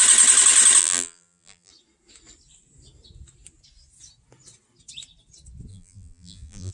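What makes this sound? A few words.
motorcycle starter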